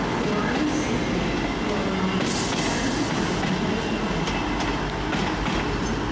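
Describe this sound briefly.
A Class 158 diesel multiple unit pulls away and runs off.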